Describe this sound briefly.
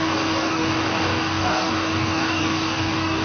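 Steady machine hum of running shop equipment: an unchanging pitched tone over a lower drone and an even rushing noise.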